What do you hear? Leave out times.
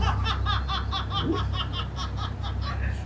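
A woman laughing hard in a quick run of short bursts, with a steady low hum underneath.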